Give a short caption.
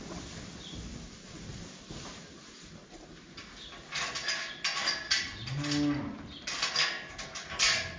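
Holstein heifers mooing several times, low drawn-out calls.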